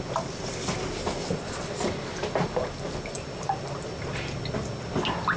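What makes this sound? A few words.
running water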